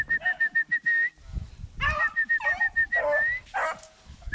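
Rapid runs of short whistle notes, all at one pitch and each run ending in a longer rising note, repeated twice with a third starting near the end: a hunter whistling a rabbit hound back in. Hounds bark and yelp in between.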